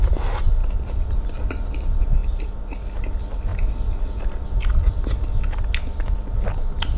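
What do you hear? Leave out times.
Close-up biting and chewing of a roti john, a soft bread roll stuffed with egg, meat and cheese, with a scatter of small sharp wet mouth clicks over a steady low rumble.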